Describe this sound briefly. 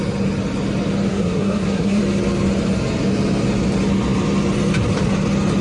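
New Holland tractor's diesel engine running steadily as the tractor drives through the field, heard from inside the cab as an even drone with a strong low hum.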